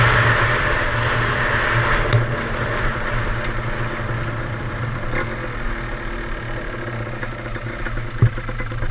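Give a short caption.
Yamaha DT175's single-cylinder two-stroke engine running while the bike is ridden, its pitch rising and falling with the throttle.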